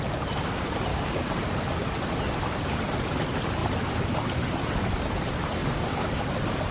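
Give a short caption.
Steady rush of falling water from a waterfall. A few faint, short bird chirps come and go over it.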